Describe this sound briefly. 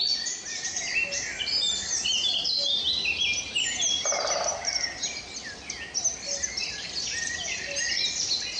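Dense chorus of small songbirds chirping and singing, many birds overlapping.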